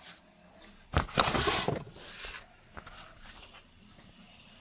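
Rustling and scraping of a phone being handled and moved. There is a loud, noisy rustle about a second in, then quieter rustles.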